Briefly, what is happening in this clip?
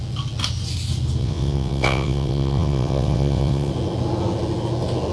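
Steady low hum with a few light clicks.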